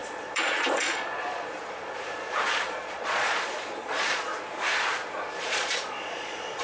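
Kitchen things being handled: three sharp knocks about half a second in, then a run of softer scraping or shuffling sounds, roughly one every three-quarters of a second.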